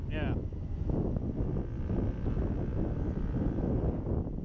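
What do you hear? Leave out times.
KTM Duke motorcycle riding along a road, heard from the rider's helmet.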